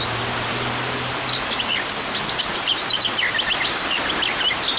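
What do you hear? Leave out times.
Birds chirping and twittering throughout against faint outdoor ambience.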